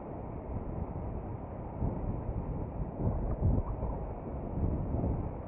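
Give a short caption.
Rushing river rapids, with wind buffeting the microphone.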